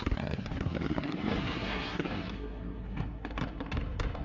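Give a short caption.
A fireworks display firing continuously: a dense run of bangs and crackle.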